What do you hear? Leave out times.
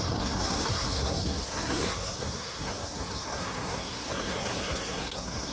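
Tyres rumbling over a dirt trail and wind on the microphone as a mountain bike rolls along at speed, with a few light rattles and clicks from the bike.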